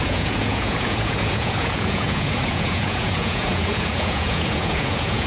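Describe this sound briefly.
Water from small rock waterfall cascades splashing steadily into a garden pond.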